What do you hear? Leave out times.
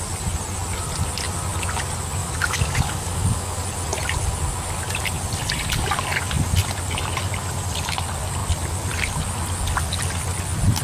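Hands groping and sloshing in shallow muddy pond water while feeling for fish, with irregular small splashes and drips.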